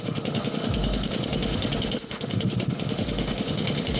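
A small boat's engine running steadily with a rapid, even putter.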